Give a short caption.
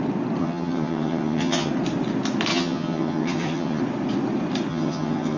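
Kitchen knife cutting through a crab's shell and leg joints on a plastic cutting board: scattered sharp clicks and cracks of shell.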